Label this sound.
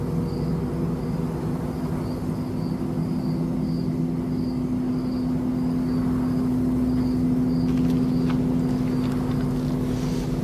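cricket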